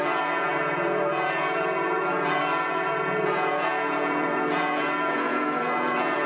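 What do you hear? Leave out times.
Several bells of a German Protestant church ringing together in a full peal, their strokes overlapping into a continuous, even wash of tones.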